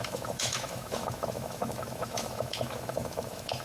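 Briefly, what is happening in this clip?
Celery and chicken stew in tomato broth bubbling in a stainless-steel pot on the stove: a dense, irregular run of small pops and blips as it simmers. It is quieter for the first moment.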